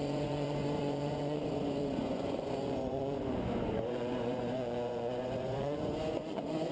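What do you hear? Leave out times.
Rotax Max 125cc two-stroke kart engine at racing speed, its pitch climbing along each straight and dropping sharply under braking for the corners, several times over.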